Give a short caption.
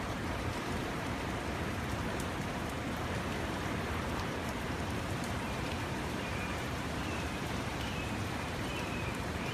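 Steady heavy rain from a hurricane's outer band, falling and pattering on surfaces as an even hiss.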